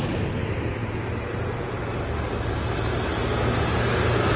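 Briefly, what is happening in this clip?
A procession of diesel tractors, with a few cars among them, driving past one after another on a wet road: a steady low engine hum under tyre noise, each engine note sliding down in pitch as it goes by.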